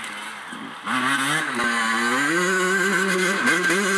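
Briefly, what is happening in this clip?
Honda CR 125 two-stroke motocross bike being ridden off-road, its engine revving up and dropping back again and again as the rider works the throttle.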